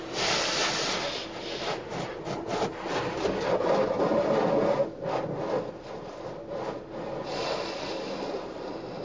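Automatic tunnel car wash heard from inside the car: soft-cloth curtain strips and cloth brushes rubbing and slapping across the windshield and body while water sprays over the glass. There are runs of quick slaps about two seconds in and again around five to seven seconds.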